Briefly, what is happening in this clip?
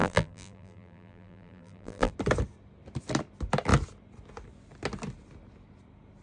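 Clear plastic adapter cases clacking and knocking against each other and the cardboard box as a hand shifts and pulls them out. The knocks come in irregular clusters with short pauses between.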